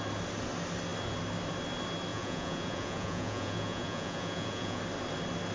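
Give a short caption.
CNC machining centre milling hardened SKD61 die steel (43 HRC) with a MOLDINO end mill, its spindle turning at 8,000 rpm: a steady machine hum with cutting noise and a thin high whine that comes and goes.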